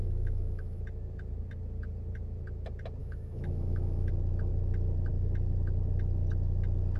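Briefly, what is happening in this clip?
Opel Vectra C's engine and climate system heard from the cabin.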